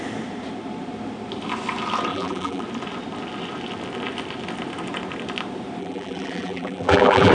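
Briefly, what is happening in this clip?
Kitchen handling sounds at a stainless-steel sink with a mug and a small bottle.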